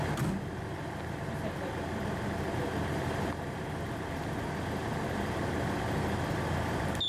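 Diesel railcar's engine idling at a steady drone; about six and a half seconds in, a loud, steady high-pitched departure buzzer starts sounding in the train, the signal for the train's departure.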